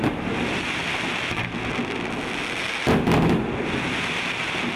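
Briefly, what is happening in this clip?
A 100-shot display fireworks cake with 30 mm tubes firing in a W-shaped pattern: a continuous dense stream of launches and bursts.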